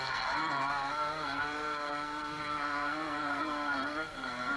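Dirt-bike engine held at high revs, its pitch wavering slightly. It comes in suddenly and dips and wobbles near the end.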